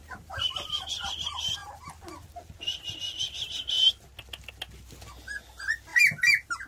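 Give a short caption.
A gundog whistle blown as a recall signal at feeding time: two long, steady, high blasts.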